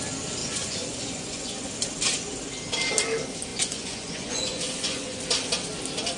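Lamb pieces sizzling on a charcoal grill, with a few sharp metal clicks as tongs lift the meat off the wire grate.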